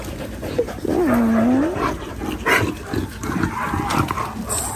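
A dog gives one drawn-out, howl-like call during play, lasting about a second, dipping in pitch and then rising again. It is followed by scattered short scuffs and clicks.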